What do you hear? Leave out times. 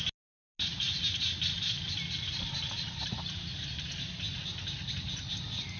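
Outdoor background.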